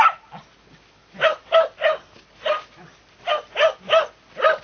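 Shetland sheepdog barking: about nine short, sharp barks in quick runs of two or three.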